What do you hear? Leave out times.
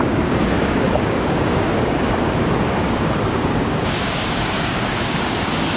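Steady rushing of running water from monsoon streams flowing over rocks, an even noise without pauses.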